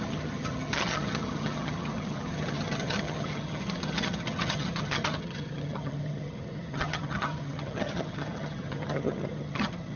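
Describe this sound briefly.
Compact tracked excavator's diesel engine running steadily under load while its bucket scrapes and digs through muck and debris.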